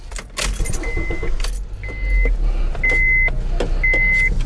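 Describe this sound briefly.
Car interior warning chime.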